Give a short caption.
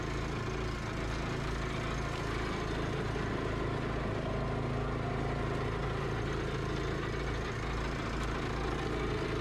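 Gravely Pro-QXT walk-behind tractor running steadily under load, its front brush-cutting deck chopping through tall weeds and brush.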